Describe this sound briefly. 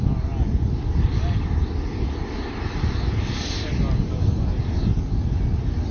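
Turbine engine of a radio-controlled King Cat model jet whining at a high pitch as the jet taxis.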